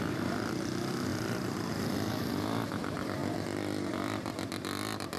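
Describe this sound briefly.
Vintage two-stroke snowmobiles running as they drive past one after another.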